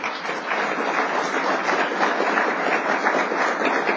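Audience applauding in a lecture hall, a dense patter of many hands clapping that starts just after a brief pause and carries on steadily.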